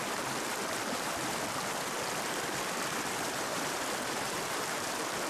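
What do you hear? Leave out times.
Small rocky mountain creek rushing steadily over a shallow riffle of stones, a constant rush of water.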